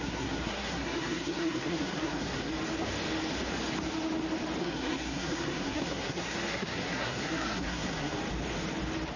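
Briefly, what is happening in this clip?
Steam-hauled passenger train running, heard from a carriage window: steady rolling noise of wheels on the rails.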